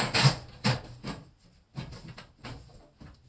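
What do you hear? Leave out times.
A new garage door torsion spring being worked along the steel torsion tube.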